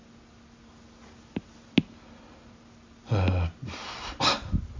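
Two short sharp clicks, then a person's breathy sigh lasting about a second and a half, over a faint steady electrical hum.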